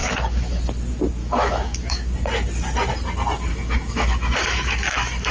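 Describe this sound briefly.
Large dog panting faintly, in short irregular breaths with small clicks between them.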